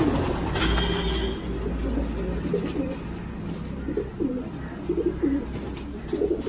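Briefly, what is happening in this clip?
Racing pigeons cooing, one low coo after another.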